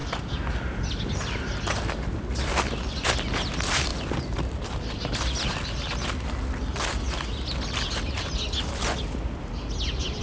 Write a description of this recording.
The recording is a walk that starts at the location on the map but finishes 350m away amongst the buildings the other side of Alexandrinenstrasse. The path is covered with dry leaves of different colours and crosses one road. A helicopter flies over and sirens approach and then stop abruptly. I couldn't see the incident and don't know what was happening. Crows, a small flock of chattering sparrows and pigeons in flight are heard, particularly at the end.